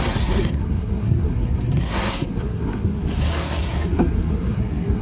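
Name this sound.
winch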